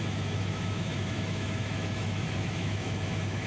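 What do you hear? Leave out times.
Tour helicopter in steady flight, heard from inside the cabin: a loud, constant deep drone with a few thin steady whining tones above it.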